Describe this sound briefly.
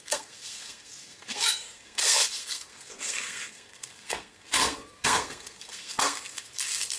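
Garlic being prepared on an end-grain wooden cutting board: a few scattered knocks on the board.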